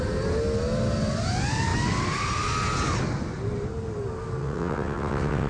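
Brushless motors and triblade props of a 5-inch FPV quadcopter whining, heard from the onboard GoPro. The whine climbs in pitch for about two seconds as throttle rises, drops away sharply just past the middle as throttle is cut and the quad rolls inverted, then starts climbing again near the end. Wind rushes across the microphone throughout.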